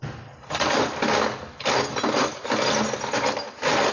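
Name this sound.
metal parts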